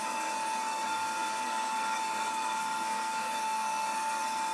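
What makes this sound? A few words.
grinder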